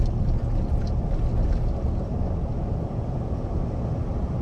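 Steady low rumble of road and engine noise inside the cab of a vehicle driving along at speed.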